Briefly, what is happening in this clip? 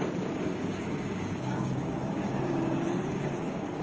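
Steady low rumble of busy street-side shop and traffic background noise.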